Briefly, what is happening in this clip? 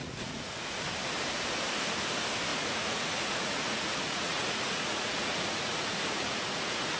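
Waterfall and river cascade: the steady, loud rush of falling and tumbling water.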